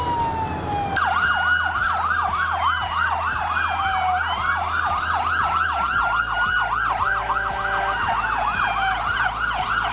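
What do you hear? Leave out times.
Several emergency-vehicle sirens sounding together, typical of fire trucks in procession.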